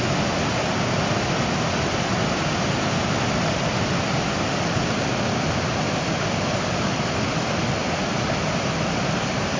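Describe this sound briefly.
Steady rushing of muddy flash-flood water surging down a creek channel.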